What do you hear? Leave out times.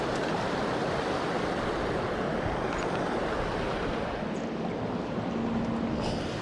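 Steady rushing of flowing river water.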